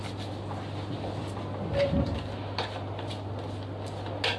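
Tarot cards shuffled by hand: a few faint, soft clicks as the cards are handled, over a low steady hum.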